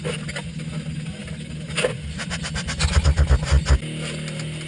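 Handling noise on a workbench: a quick cluster of dull low thumps and knocks about three seconds in, over a steady low hum.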